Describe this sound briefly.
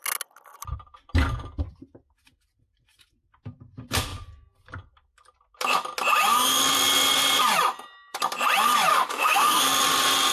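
Milwaukee M18 FUEL brushless 7-1/4" circular saw run unloaded in four short bursts.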